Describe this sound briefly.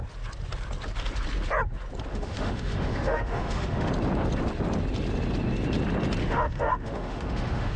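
Dogs barking in short yaps, a few at a time at irregular intervals, over the steady low rumble of wind and a bicycle's knobby tyres rolling across grass.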